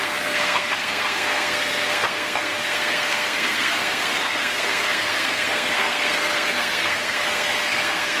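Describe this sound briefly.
Canister vacuum cleaner running with a steady whine, its floor nozzle pushed over carpet rugs.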